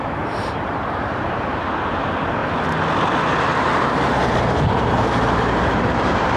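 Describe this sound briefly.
Jet engines of a Boeing 737-800 (CFM56-7B turbofans) running at low power on the ground.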